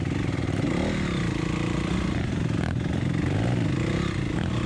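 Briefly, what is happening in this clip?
Dirt bike engine running under way on a trail.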